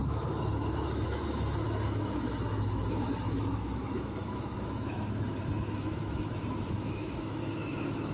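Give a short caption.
Engine of a small tracked rice-carrier running steadily as it crawls through deep mud with a load of rice sacks, its tracks clogged so it steers poorly.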